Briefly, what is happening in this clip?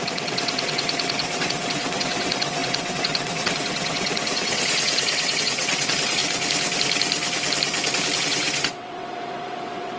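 Teletype ASR 33 printing program output: a steady motor hum under the fast, even chatter of the typing mechanism.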